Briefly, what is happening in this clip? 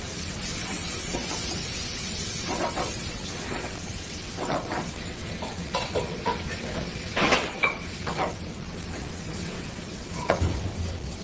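Squid rings and tentacles sizzling in hot oil in a frying pan.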